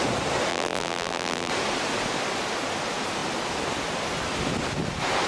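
Steady, even rushing noise of a storm's wind and rain, with a brief dip about four and a half seconds in.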